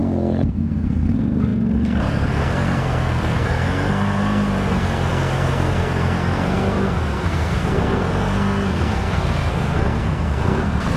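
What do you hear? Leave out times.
ATV engine revving under load as the quad churns through a deep mud hole.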